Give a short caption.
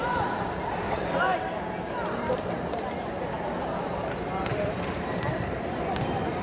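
Basketball being played on an indoor hardwood court: sneakers squeak in short bursts and the ball bounces, over the chatter of spectators' voices in a large gym.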